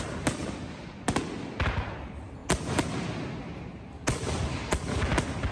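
An aerial fireworks display, with shells bursting in sharp bangs over a continuous low rolling rumble. The bangs come a second or so apart at first, then in a quick volley of several near the end.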